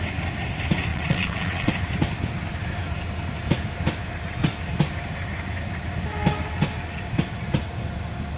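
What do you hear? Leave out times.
Passenger express train running through a station at speed without stopping.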